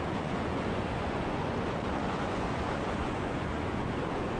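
Ocean surf breaking and washing along the shore as a steady rush of noise.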